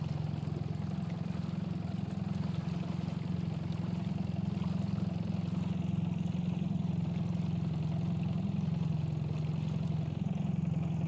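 Small outboard motor on an inflatable boat running steadily, a constant low engine hum with no change in speed.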